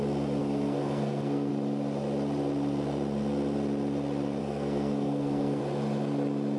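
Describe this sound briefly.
Steady drone of an Ilyushin Il-18's turboprop engines and propellers in cruise, heard inside the cabin, its deep tones pulsing in a slow, regular beat.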